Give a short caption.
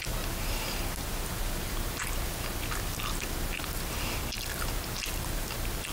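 Close-up chewing of beef bulgogi gimbap, with its rice, seaweed and crunchy vegetables: quiet, with frequent short crisp clicks and crunches at irregular intervals.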